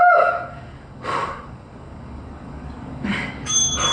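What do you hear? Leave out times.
Hard, rhythmic exhales from effort during dead-bug core reps.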